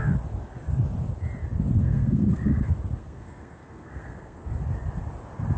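A crow cawing: one clear harsh caw at the start, then fainter caws spaced through the rest. Underneath, wind buffets the microphone in gusts with a lull in the middle.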